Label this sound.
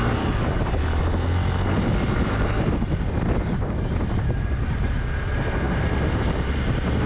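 motorcycle engine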